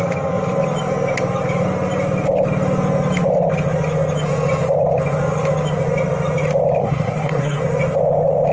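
Radio-controlled toy bulldozer pushing loose soil: a steady whir from its small electric motors and gears, with several short louder surges as it drives.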